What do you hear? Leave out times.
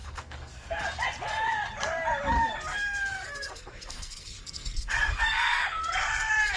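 Roosters crowing, several crows one after another with short gaps between them.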